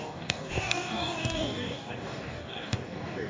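Volleyball being hit during a beach volleyball rally: a series of sharp slaps of hands and forearms on the ball. Players' voices call out about half a second in.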